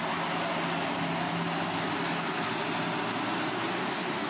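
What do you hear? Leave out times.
Steady background ambience: an even hiss with a faint low hum and no distinct events, like distant street traffic.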